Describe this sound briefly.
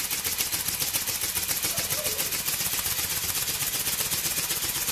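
Bionic Bird ornithopter toy flapping its wings while held in the hand, its small electric motor driving the wings in a rapid, even buzz of wingbeats.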